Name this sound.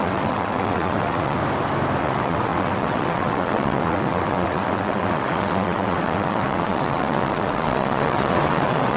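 ambient noise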